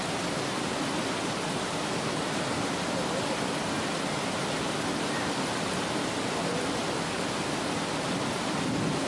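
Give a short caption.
Heavy rain pouring steadily onto floodwater, an even unbroken hiss.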